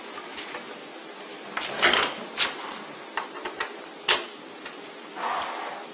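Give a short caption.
Irregular clicks, knocks and brief rustles from handling a plastic microcentrifuge, its power cord and a plastic bag on a table.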